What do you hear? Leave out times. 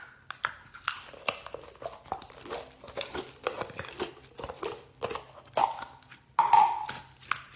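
Slime being squished and stretched by hand, giving an irregular run of small sticky clicks and pops.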